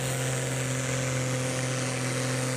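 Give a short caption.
A red International pulling tractor's diesel engine runs flat out under heavy load, holding a steady pitch with a loud high hiss as it drags the weight sled.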